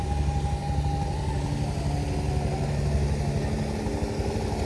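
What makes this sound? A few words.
vehicle engine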